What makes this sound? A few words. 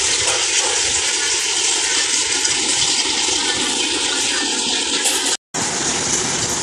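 noise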